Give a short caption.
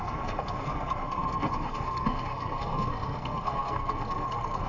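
The engine of a small motorized outrigger fishing boat (bangka) running steadily under way, with water rushing past the hull.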